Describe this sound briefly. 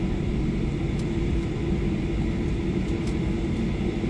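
Cabin noise of a Boeing 737-800 taxiing: a steady low rumble from its CFM56 engines at taxi power.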